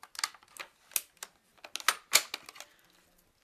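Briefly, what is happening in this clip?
Plastic prop gun handled close up.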